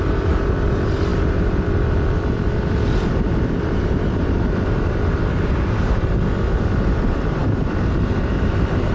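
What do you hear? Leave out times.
Road vehicle engine running while driving, under a heavy steady rumble of road and wind noise.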